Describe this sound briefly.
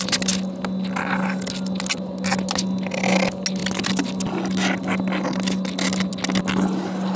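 Fiskars fingertip hobby knife with a #11 blade cutting through 3–4 oz oil-tanned leather along a straight edge: faint scratchy slicing and scraping with many small clicks. A steady low hum runs underneath.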